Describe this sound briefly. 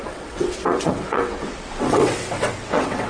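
A handful of separate knocks and clunks, hard parts meeting, as a Jesse Luggage pannier is slid and fitted onto its mounts on the motorcycle's rack.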